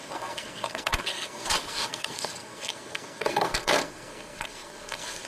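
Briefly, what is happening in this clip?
Unboxing handling noise: a cardboard box and a Powergorilla portable battery pack being lifted and turned in the hands, with scattered rustles and several sharp clicks and knocks.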